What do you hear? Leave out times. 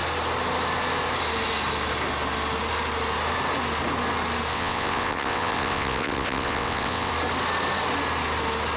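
Diesel engine of a Hyundai Robex crawler excavator working as it loads soil into a dump truck, its low steady note swelling and easing with the work.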